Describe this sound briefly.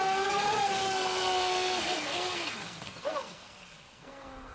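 HydroPro Inception RC racing boat's water-cooled brushless electric motor and propeller whining at speed, the pitch rising and falling as it turns.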